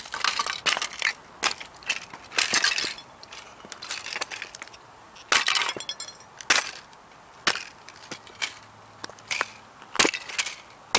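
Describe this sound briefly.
Boots stomping a red model Ferrari toy car against asphalt over and over: sharp cracks and snaps as its body and clear plastic window parts break apart, with broken bits scattering on the road.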